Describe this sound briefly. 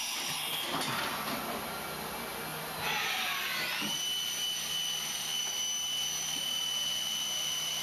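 1998 Supermax Rebel-8 CNC vertical machining center running, with a few knocks and clicks early.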